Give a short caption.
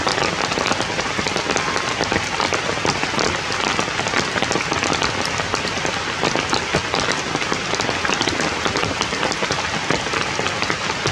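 Steady rain falling on forest leaves: a dense, even patter of drops that does not let up.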